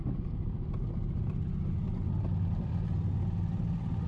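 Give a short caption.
Golf cart driving off-road over grass and through brush, its motor running with a steady low hum.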